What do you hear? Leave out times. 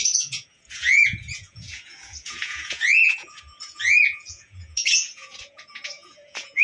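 Small pet parrots (lovebirds and cockatiels) calling.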